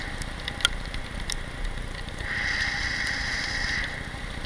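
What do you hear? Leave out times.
Riding noise picked up by a bicycle-mounted camera: steady wind rumble on the microphone and road noise, with many small clicks and rattles from bumps, and a few brief louder hissing swells.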